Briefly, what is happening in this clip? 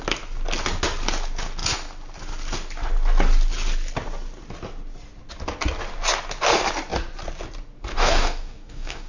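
Foil wrappers of Panini Contenders football card packs crinkling and tearing as they are ripped open by hand, in irregular bursts of crackle.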